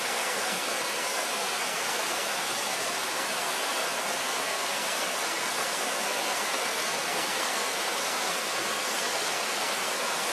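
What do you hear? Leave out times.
Mountain river water rushing over stones in a shallow riffle: a steady, even rush.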